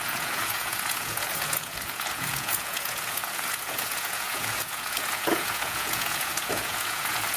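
Pasta and vegetables sizzling steadily in a hot nonstick wok, with scattered light clicks and scrapes from a spatula tossing them.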